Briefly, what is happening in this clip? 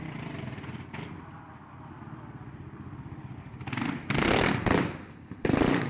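Yamaha Raptor 660 quad's single-cylinder four-stroke engine running and being revved hard in repeated throttle bursts.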